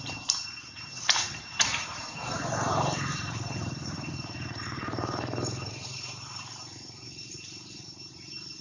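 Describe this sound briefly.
Insects buzzing steadily at two high pitches.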